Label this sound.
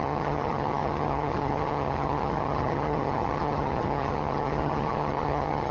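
car engine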